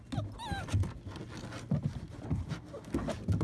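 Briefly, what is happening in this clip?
Vizsla puppies whining.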